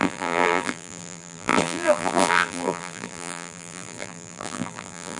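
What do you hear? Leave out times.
Sharp chopping strikes of a pole-mounted dodos chisel driven into the frond bases and fruit-bunch stalks of an oil palm during harvest.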